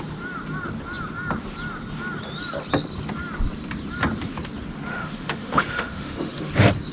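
Birds calling with many short, arched chirping notes, over scattered sharp clicks and knocks; the loudest knock comes near the end.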